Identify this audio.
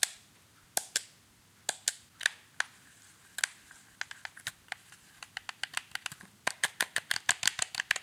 click buttons
button, click, hi-tech, press, short